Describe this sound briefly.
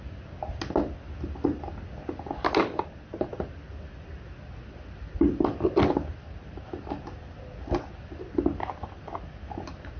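Hard plastic toys being handled, mainly a small plastic toy washing machine picked up and turned over in the hands.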